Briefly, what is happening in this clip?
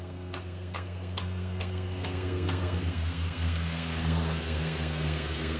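A motor vehicle passing by.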